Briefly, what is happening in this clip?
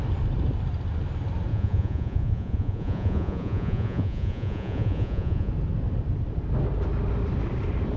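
Vehicle engine and road traffic noise, a steady heavy low rumble throughout.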